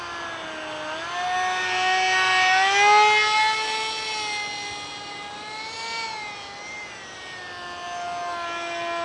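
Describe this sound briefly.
Ultra micro RC jet's small electric motor and propeller whining in flight, the pitch sliding up and down several times as it flies around.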